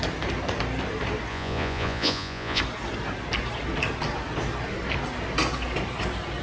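Close-up eating sounds of grilled chicken being chewed: irregular short clicks and smacks of the mouth, the loudest about two seconds in, over a steady low hum.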